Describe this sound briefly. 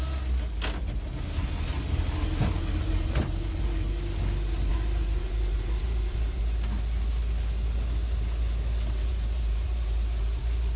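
Land Rover Series II engine running as it drives slowly along a rough dirt track, heard from inside the cab: a steady low drone whose pitch wavers gently with the throttle.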